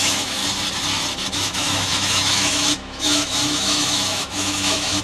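Wood lathe running with a 24 mm chisel cutting into a spinning wooden blank, roughing it down to handle diameter: a steady motor hum under a dense scraping hiss of the cut. The hiss drops out briefly about two and a half seconds in as the tool comes off the wood.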